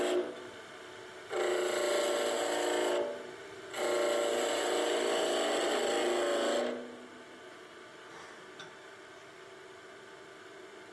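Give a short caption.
Skew chisel cutting a spinning wooden spindle on a wood lathe.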